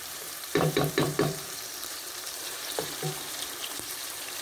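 Chicken pieces, king prawns and diced vegetables sizzling in a non-stick frying pan while a wooden spatula stirs them. A quick run of four or five sharp knocks about a second in, the spatula striking the pan.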